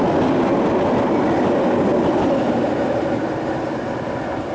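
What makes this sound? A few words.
train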